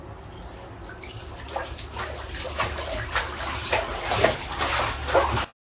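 Water splashing and sloshing in a bathtub as a Shiba Inu wades and paddles in it, over a low hum. The splashing builds from about a second in, gets louder, then cuts off abruptly near the end.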